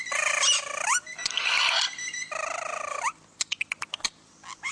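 Pet parrot calling: three harsh, pitched calls in quick succession, several rising at the end, then a quick run of about six sharp clicks, and a short call near the end.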